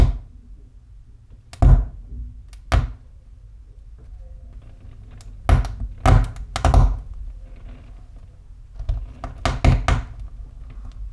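Hard, uncooked pasta snapping inside a folded kitchen towel as hands press down on it: foley for bones cracking. There are about ten sharp cracks, some single and some in quick clusters of two or three.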